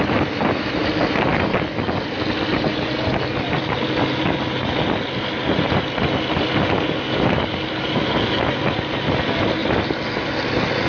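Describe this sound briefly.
Buses running side by side at speed: a steady diesel engine drone with road and wind noise.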